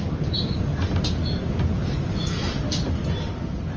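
Steady low room rumble with a few faint clicks.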